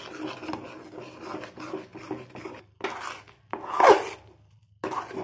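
Metal spatula scraping around a kadai while stirring coarsely ground peanuts into thick jaggery syrup cooked to the hard-crack stage. Continuous scraping for about three seconds, then four separate strokes, the loudest about three and a half seconds in.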